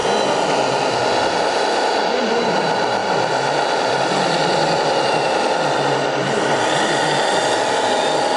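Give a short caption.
Small electric motors and gearboxes of RC model trucks and machines whining, several at once, their pitch slowly rising and falling as they speed up and slow down, over a steady background noise.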